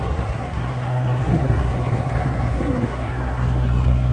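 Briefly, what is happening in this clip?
Bobcat compact tractor's diesel engine running steadily as the tractor drives forward pushing snow with its front loader bucket.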